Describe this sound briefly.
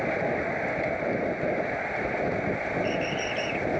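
Wind rushing over a helmet-mounted camera's microphone on a road bike at racing speed: loud and steady.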